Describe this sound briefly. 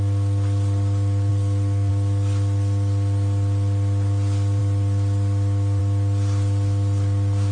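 Steady low electrical hum with a buzzy edge, unchanging throughout, like mains hum picked up in the recording.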